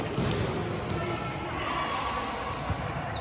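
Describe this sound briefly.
Background chatter of many voices in a large indoor sports hall, with a volleyball now and then bouncing on the court floor.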